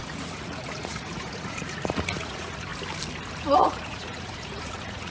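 A river flowing steadily, with a few faint clicks of footsteps on forest litter and a brief voice about three and a half seconds in.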